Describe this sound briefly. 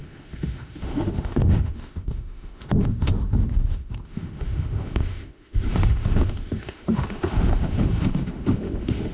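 Nylon tent fabric rustling and shifting as it is handled and its clips are fastened onto the tent poles.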